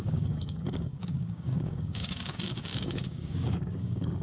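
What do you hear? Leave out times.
Strong wind buffeting the microphone.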